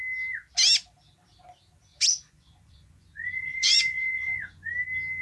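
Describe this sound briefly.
Male purple-throated sunbird (kolibri ninja) calling over and over.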